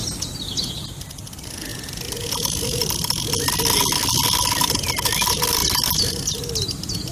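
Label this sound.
bird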